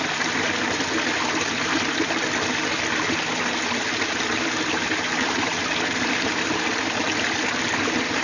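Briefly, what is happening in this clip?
A small trickling waterfall splashing steadily into a shallow stream pool.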